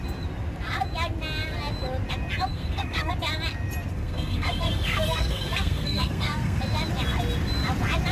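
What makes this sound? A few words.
road traffic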